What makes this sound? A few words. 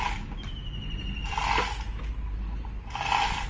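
chain hoist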